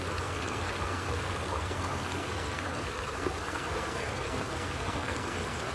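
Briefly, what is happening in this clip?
Shallow rocky stream flowing steadily over stones and small drops.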